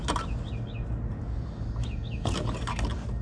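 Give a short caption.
Plastic wiring-harness connectors being unclipped and handled on the HBB ABS unit of a 2004 Toyota 4Runner.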